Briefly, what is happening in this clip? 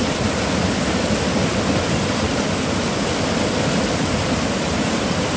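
Fast-flowing rocky mountain stream rushing and splashing over boulders in small cascades: a loud, steady roar of white water.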